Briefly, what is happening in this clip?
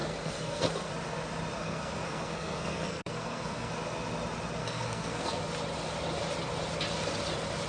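Gas wok burner running with a steady rush and low hum under a wok, while a metal ladle clanks and scrapes against the wok now and then as noodles are stir-fried.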